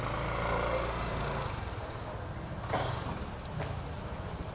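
Motor scooter engine running steadily at low speed, with one short sharp knock about three seconds in.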